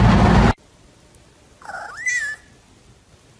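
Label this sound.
cat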